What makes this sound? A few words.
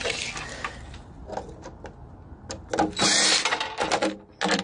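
power tool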